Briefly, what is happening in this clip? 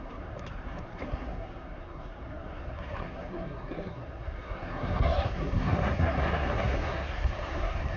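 Fast river current rushing steadily, with wind buffeting the microphone.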